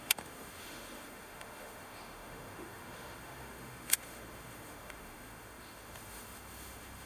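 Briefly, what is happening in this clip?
Steady low rumble and hiss of the open water around a small fishing boat, with four sharp clicks.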